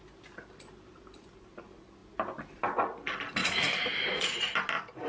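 Tableware at a meal: chopsticks, spoons and ceramic bowls clinking and scraping in a short run of clatter that starts about halfway in.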